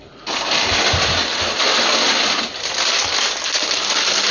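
Plastic bag crinkling and rustling irregularly as it is handled, starting about half a second in.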